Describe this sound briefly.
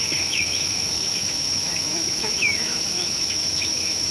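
Bush ambience: a steady high insect drone with scattered short bird chirps.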